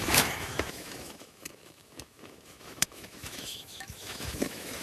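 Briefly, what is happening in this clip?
Irregular clicks, knocks and rustling of gear being handled at a pickup's camper shell side window, with footsteps on dry ground. Several sharper knocks stand out.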